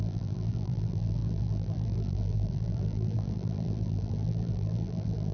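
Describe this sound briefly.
A steady low rumble.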